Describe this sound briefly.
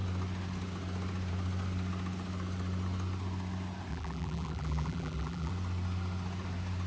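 A small engine running steadily at a constant speed, a loud, even hum that holds without revving.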